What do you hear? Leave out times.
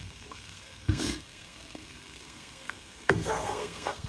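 A wooden spoon stirring and scraping chicken and vegetables around a non-stick frying pan in irregular strokes, over a faint steady sizzle of the food frying.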